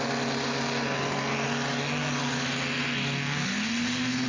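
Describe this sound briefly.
Four racing snowmobiles launch together and accelerate up the hill at full throttle.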